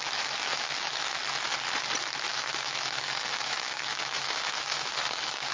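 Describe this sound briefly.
Steady rain pattering on the tent overhead, a dense even patter of many small drops.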